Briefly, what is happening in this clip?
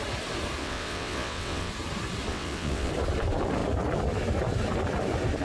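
Wind buffeting the microphone over the steady rushing roar of a tall waterfall across the valley.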